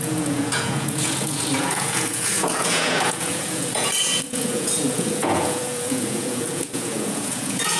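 Food sizzling in a steel pan on a gas stove, with a metal spatula scraping and clattering against the pans in a few short loud bursts, the loudest about two and a half seconds in.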